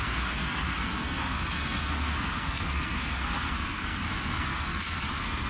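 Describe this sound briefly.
Steady street traffic noise from cars passing on a wet road: a constant hiss with a low rumble, and a few faint ticks.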